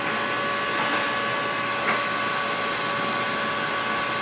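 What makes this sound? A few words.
heat gun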